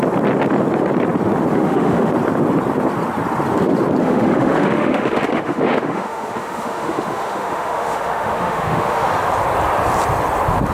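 Wind buffeting the camera microphone in gusts, easing to a lower, steadier rush about six seconds in.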